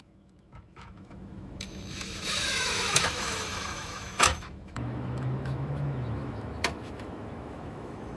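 Cordless impact driver driving screws into a wooden post to fasten a metal electrical disconnect box, loud for about three seconds from one and a half seconds in, with sharp clicks. A low hum follows briefly.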